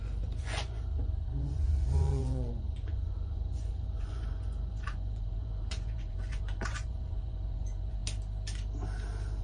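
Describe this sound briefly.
Scattered small clicks and snips as wire is cut from the branches of an English oak bonsai, over a steady low hum.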